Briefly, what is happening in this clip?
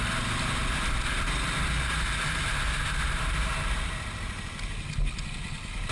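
Big adventure motorcycle's engine running as it rides a rough dirt trail, mixed with wind and road rumble on the on-board microphone.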